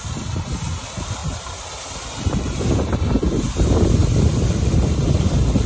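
Wind buffeting the microphone in gusts, heavier from about two and a half seconds in, over the steady splash of a small artificial waterfall falling into a pool.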